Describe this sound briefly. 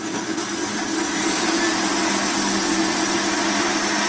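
A few light knocks as fruit goes into a glass blender jug.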